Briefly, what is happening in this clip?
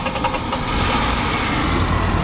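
Car engine running nearby.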